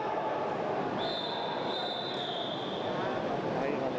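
A high, steady whistle blown for about two seconds, starting about a second in, over background voices in a large hall.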